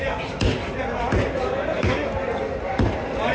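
A heavy, curved fish-cutting knife chopping through fish onto a wooden cutting board, four sharp thuds about three-quarters of a second apart. Voices chatter in the background.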